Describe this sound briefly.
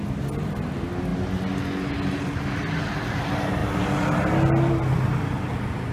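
Road traffic: vehicle engines running with a steady low rumble.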